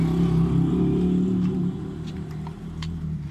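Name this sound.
motorcycle engine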